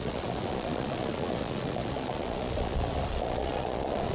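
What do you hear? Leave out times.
A red SUV driving slowly back across the grass toward the driveway.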